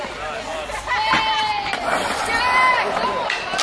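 Long drawn-out whooping shouts of celebration, with a few sharp knocks on the skatepark concrete, the loudest near the end.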